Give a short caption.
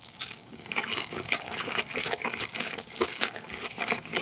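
Crunching and chewing of a crisp deep-fried dumpling.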